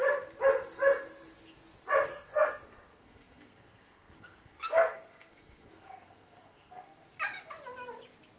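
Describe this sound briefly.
Puppy barking at play.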